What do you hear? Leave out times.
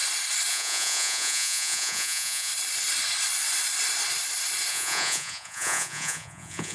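Oxy-acetylene torch flame hissing steadily as it heats a steel rivet in a truck chassis rail, the hot-riveting stage before the rivet is hammered.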